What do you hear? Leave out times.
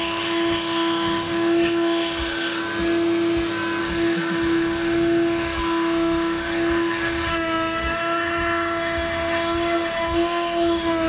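Table saw running, its blade cutting a slot through a thin plywood strip pushed along the rip fence: a steady whine that sags a little in pitch now and then as the blade takes the cut.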